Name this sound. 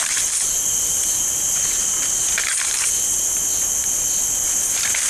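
alligator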